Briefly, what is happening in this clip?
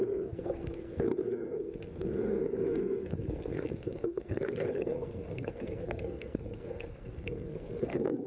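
Muffled underwater noise picked up by a camera under water.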